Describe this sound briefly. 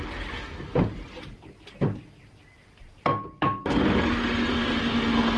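Old benchtop drill press motor running steadily with a hum while a thin twist bit bores a guide hole into a block of wood.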